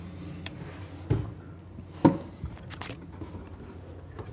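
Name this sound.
desk objects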